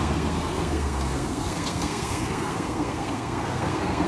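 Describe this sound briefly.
Street traffic: motor vehicles running past, with a low engine rumble that comes and goes over a steady road noise.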